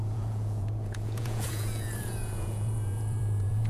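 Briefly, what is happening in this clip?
A steady low hum throughout, with a few sharp clicks.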